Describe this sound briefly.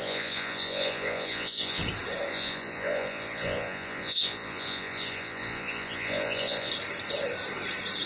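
Small songbirds calling.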